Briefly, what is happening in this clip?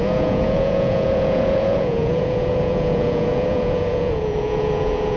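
FPV quadcopter's brushless motors and propellers whining, the pitch rising and falling with the throttle.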